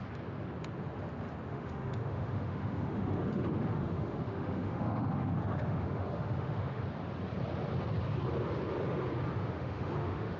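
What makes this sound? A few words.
engine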